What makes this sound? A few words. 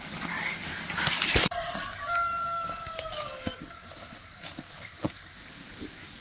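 rooster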